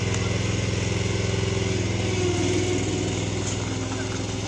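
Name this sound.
engine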